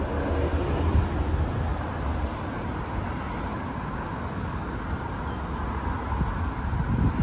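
Steady city road traffic: cars and buses running along a busy multi-lane street, with a fluctuating low rumble of wind on the microphone as the recorder moves.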